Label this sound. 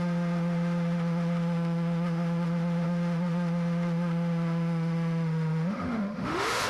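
car engine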